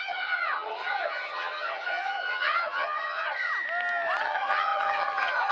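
Several high-pitched young voices shouting at once, repeating short calls over and over, with some calls drawn out near the end, from rugby players and spectators during play.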